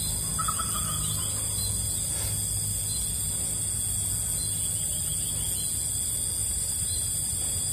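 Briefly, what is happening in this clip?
Steady high-pitched drone of insects.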